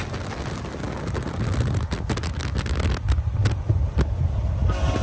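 Pickup truck driving at highway speed, heard from inside the cab: a steady low road-and-engine rumble, with wind buffeting the microphone and crackling against it in the middle. A pitched tone comes in near the end.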